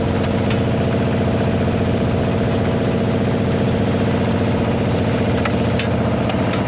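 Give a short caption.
Fishing boat's engine running steadily at low speed.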